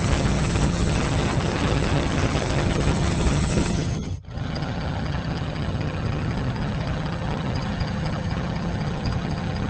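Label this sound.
boat engine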